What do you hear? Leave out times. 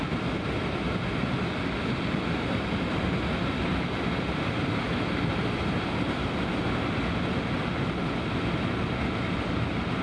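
Daelim Daystar 125cc V-twin motorcycle running at a steady cruising speed, its engine mixed with wind and tyre rush.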